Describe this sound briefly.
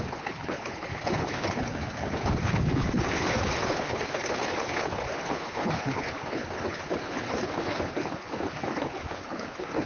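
Rainstorm: steady rain hiss with gusting wind buffeting the microphone.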